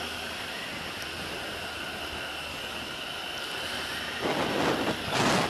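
Motorcycle cruising at a steady speed, engine and wind noise heard as one steady rush. A louder gust of rushing noise builds near the end.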